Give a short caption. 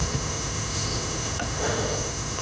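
Steady, high-pitched chorus of crickets or other insects.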